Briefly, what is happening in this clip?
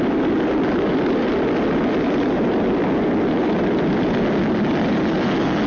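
Starship SN5's single Raptor rocket engine firing in flight during a low hop, heard from afar as a loud, steady, unbroken rushing noise.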